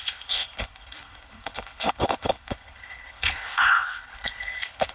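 Clicks and knocks from a handheld metal garlic press being squeezed and reopened over a bowl of butter, with two sharper knocks about three and a half seconds in and a few light clicks near the end.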